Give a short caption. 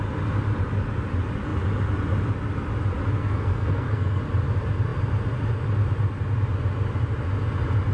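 Steady rushing cabin noise of an Airbus A320neo airliner in flight, heard in three short clips split by brief cuts.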